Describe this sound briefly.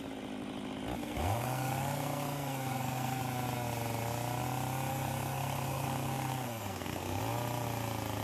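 Stihl 660 chainsaw's big two-stroke engine running at high revs.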